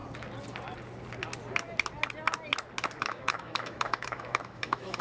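Scattered hand claps from spectators, several a second for about three and a half seconds, over faint crowd voices and a low steady hum.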